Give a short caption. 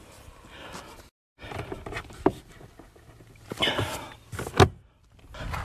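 Car power window motor running in short stretches as the driver's door glass is raised, broken off abruptly a couple of times. Scattered clicks and knocks of a screwdriver and screws against the plastic door panel.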